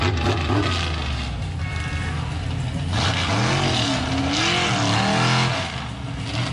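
Off-road truck engine driven hard, revving up and falling back several times in a rising-and-falling pattern.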